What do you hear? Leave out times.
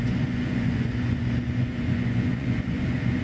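Cabin noise of a McDonnell Douglas MD-88 climbing out after takeoff: the steady drone of its rear-mounted Pratt & Whitney JT8D turbofans mixed with airflow rush, heard from inside the cabin.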